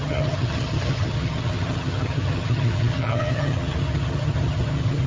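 A small engine running steadily with a low, pulsing hum that grows a little louder about three seconds in, over the even hiss of rain.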